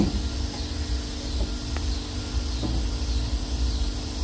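A large off-road tire is shifted against a spare-tire rack, giving a light knock about one and a half seconds in, over a steady low rumble and insects chirring.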